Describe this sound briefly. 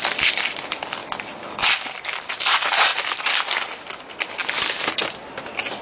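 Trading-card pack wrapper crinkling and tearing as a football card pack is opened by hand.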